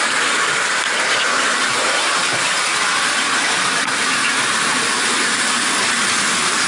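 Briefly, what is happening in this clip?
OO gauge model train running on sectional track.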